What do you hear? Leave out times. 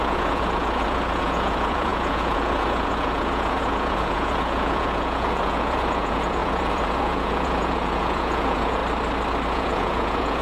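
A heavy vehicle engine running steadily with a constant low rumble.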